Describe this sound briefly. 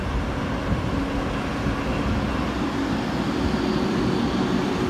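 Taiwan Railway EMU300 electric multiple unit running along the platform track, a steady rumble of wheels on rail with a motor hum that grows louder as it comes closer.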